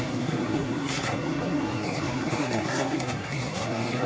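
Dirt-track hobby stock race car engines running, a steady drone that holds one pitch without revving up or down.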